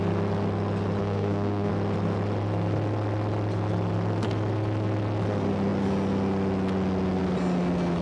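Aeroprakt A-20 ultralight's engine and propeller in flight, heard from the cockpit as a steady drone whose tone shifts slightly a few seconds in and again near the end.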